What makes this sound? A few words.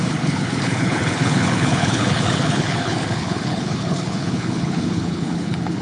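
traffic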